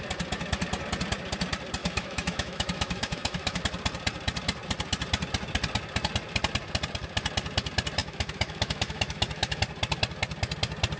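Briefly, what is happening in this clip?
Harley-Davidson FL Duo Glide's Panhead V-twin running steadily at idle, a continuous train of firing pulses.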